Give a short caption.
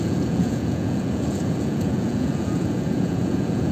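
Steady airliner cabin noise in flight: engine and airflow noise heard from inside the cabin as an even, unchanging low rumble.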